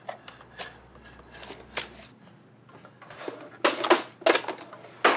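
Hurried handling at a wooden dresser: a drawer being worked and objects knocking and clattering. The knocks are sparse at first, then come as several loud bangs in quick succession about three and a half seconds in and again near the end.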